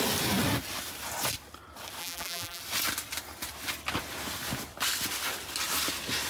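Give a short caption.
Rustling and scraping of bedding, a cushion and its cover being handled as a van bed is folded into a seat, with a couple of sharp knocks.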